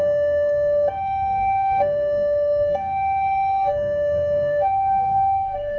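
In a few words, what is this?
railroad crossing alarm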